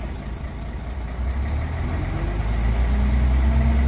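Concrete mixer truck's diesel engine, heard from inside the cab, speeding up from idle about one and a half seconds in and then holding a higher, louder steady speed: the driver is giving throttle to turn the drum faster and push the concrete out.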